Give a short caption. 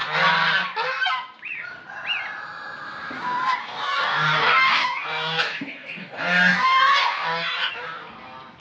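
A flock of domestic geese honking loudly, many repeated calls overlapping.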